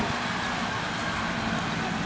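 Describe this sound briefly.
Narrow-gauge diesel multiple-unit train approaching, its engines running with a steady low drone.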